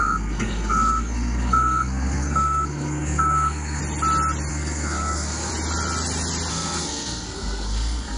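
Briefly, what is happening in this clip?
Komatsu WA500 wheel loader's diesel engine running under load, revving up and down repeatedly as the machine manoeuvres and lifts its bucket.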